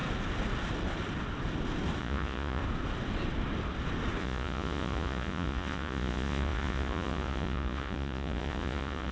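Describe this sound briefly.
Airflow rushing over an action camera's microphone during a tandem paraglider flight: a loud, steady wind roar.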